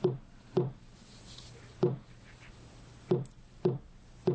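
Seven sharp knocks on a hard surface, spaced in groups of three, one and three: a ceremonial battery of knocks marking a stage of the initiation rite.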